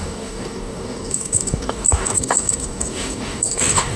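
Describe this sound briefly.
Soft scuffling of a dog and kitten wrestling in play: scattered light taps, rustles and quick scratchy sounds, coming in little clusters.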